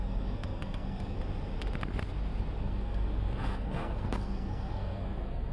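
Steady low background rumble with a faint hum, broken by a few light clicks and a couple of brief hissy rustles about three to four seconds in.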